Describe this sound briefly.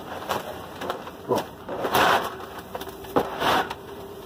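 Hands mixing dry, gritty bonsai substrate of bark, grit and vermiculite in a tray: irregular rustling and crunching scrapes as the mix is turned over.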